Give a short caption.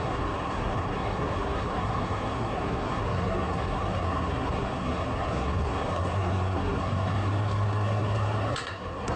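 A steady rushing background noise.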